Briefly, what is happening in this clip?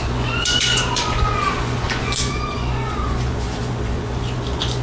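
King crab leg shell cracking and snapping as it is broken apart by hand.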